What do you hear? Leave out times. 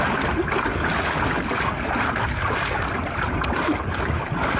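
Water splashing and rushing along the hull of a 12-foot wooden Whitehall sailing skiff under way, in uneven surges, with wind gusting on the microphone.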